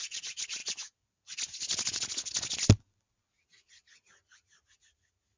Sound effects > Human sounds and actions
Rubbing my hands together
rub, laptop-recording, rubbing